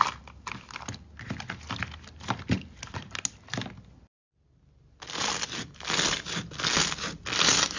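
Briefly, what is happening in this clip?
Slime being squeezed, pressed and pulled by hand, making sticky clicks, pops and crackles in quick runs.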